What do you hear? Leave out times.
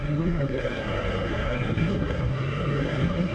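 Club100 TKM 115cc two-stroke kart engine running hard on track.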